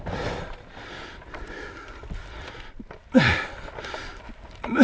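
A man breathing, then two short vocal grunts or exhaled sighs that drop sharply in pitch, about three and five seconds in.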